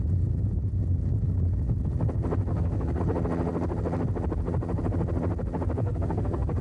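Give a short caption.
Loud, steady mechanical drone.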